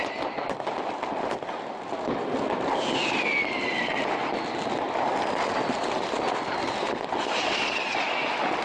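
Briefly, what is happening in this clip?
Many fireworks and firecrackers going off at once: continuous crackling with frequent sharp bangs.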